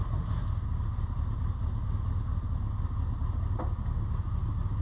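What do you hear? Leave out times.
Mako Shark III custom car's engine running at a steady idle.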